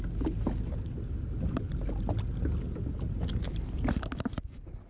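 Steady low rumble of a boat at sea with wind on the microphone, and scattered small clicks and knocks from the fish being handled on the line. Near the end the sound drops away briefly and goes muffled.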